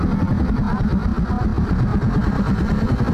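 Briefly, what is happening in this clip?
Motor scooter engine running at riding speed, mixed with heavy wind and road rumble on the microphone.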